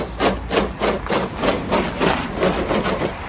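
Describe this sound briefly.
Corrugated plastic electrical conduit being pushed by hand through the holes of hollow ceramic bricks.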